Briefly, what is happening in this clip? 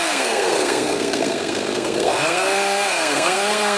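YZ6200 Chinese clone gas chainsaw cutting limbs. The engine revs up and back down again and again.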